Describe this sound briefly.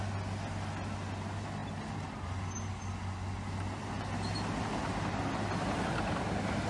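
Heavy diesel construction machinery running, a steady low engine drone with noise from the working machines over it.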